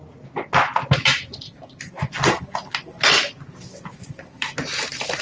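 A sealed box of hockey cards being handled: a series of light clicks, taps and scrapes as it is taken off a shelf and set down, with a stretch of rustling about five seconds in.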